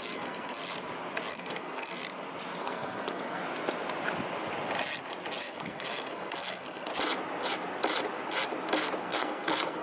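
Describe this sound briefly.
Hand ratchet wrench clicking in repeated short strokes as a bolt on the intercooler's mounting bracket is tightened.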